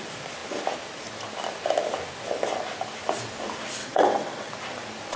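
Rifle scope's plastic flip-up objective lens cap being handled, with soft taps and rubs, a click about three and a half seconds in, then a sharp snap near the end as the cap is flipped open.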